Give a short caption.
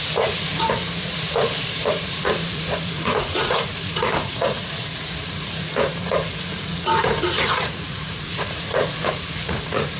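A metal spoon stirring tomatoes and onions as they sauté in a metal pot: repeated, irregular clinks and scrapes of the spoon on the pot over a faint, steady sizzle.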